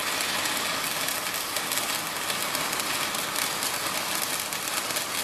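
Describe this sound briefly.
Stick (MMA) welding arc crackling steadily as a coated electrode burns along a 5 mm steel plate, powered by a Parweld XTM 221Di inverter welder.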